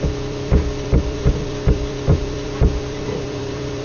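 Six sharp clicks, about two or three a second, from a computer mouse as a PDF page is scrolled down, over a steady electrical hum.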